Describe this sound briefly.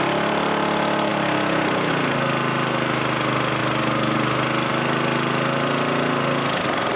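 196cc Honda-clone single-cylinder OHV engine running.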